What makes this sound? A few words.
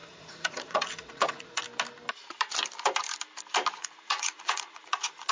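hose clamp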